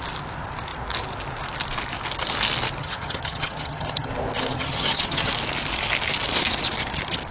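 Small clear plastic hardware bag crinkling and rustling as it is handled, with a louder crinkle just before the end.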